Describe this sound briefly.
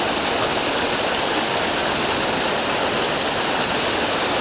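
Steady rush of white water churning out of a spillway outlet into a creek pool, an even noise that does not change.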